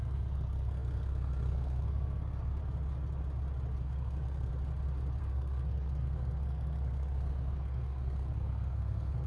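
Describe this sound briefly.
Semi truck's diesel engine running at low speed in stop-and-go traffic, heard from inside the cab as a steady low drone.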